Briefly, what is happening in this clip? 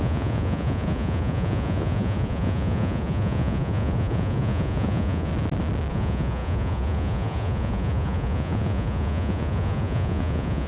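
Steady low rumble of wind and road noise from a moving vehicle, with wind buffeting the microphone.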